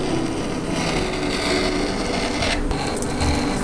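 Rotary cutter rolling through linen fabric against a cutting mat: a soft, steady scraping as the blade follows the pattern's edge.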